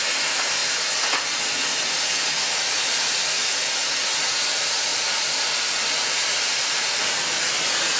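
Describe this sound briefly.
Hand-held glassworking torch flame hissing steadily as it heats glass turning on a glass lathe.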